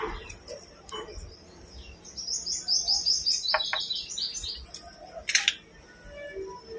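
A bird chirping: a quick run of about a dozen short high notes, stepping slightly lower, starting about two seconds in, with a few fainter chirps around it. A brief scratchy noise near the end.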